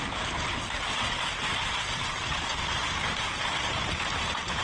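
Dog sled running over a packed snow trail behind a husky team: a steady rushing, scraping hiss from the runners on the snow, with the dogs' pawsteps and a few light knocks from the sled.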